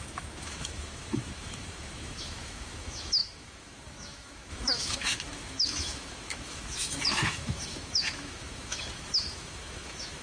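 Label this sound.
bird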